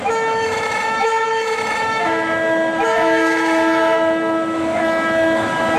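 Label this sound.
train horn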